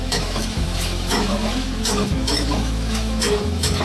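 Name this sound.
spatula stirring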